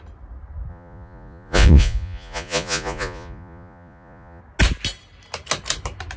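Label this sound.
rifle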